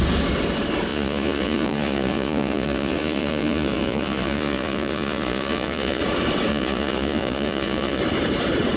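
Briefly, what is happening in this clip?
A 6.6 L Duramax diesel running, driving the PTO hydraulics while the Altec aerial boom is lowered.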